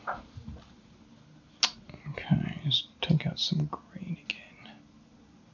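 A man's voice speaking low and indistinctly under his breath, with a sharp click about one and a half seconds in.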